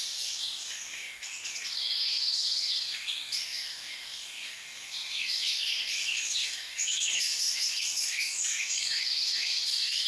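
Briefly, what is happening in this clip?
Tropical forest ambience.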